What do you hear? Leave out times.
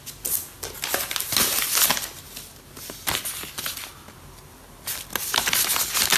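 Rustling and crinkling of packaging as hands open a padded bubble mailer and handle trading cards in plastic sleeves, in irregular bursts.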